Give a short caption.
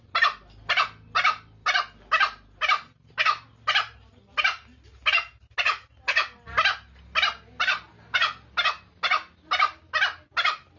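Green junglefowl calls.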